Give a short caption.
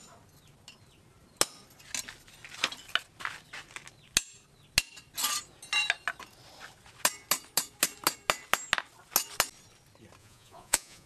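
Hand hammer striking hot steel held in tongs on a small steel anvil, with sharp ringing metallic blows.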